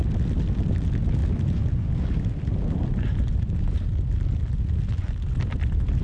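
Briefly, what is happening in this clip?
Wind buffeting the microphone of a pole-mounted camera as a low, steady rumble during a ski run through deep powder.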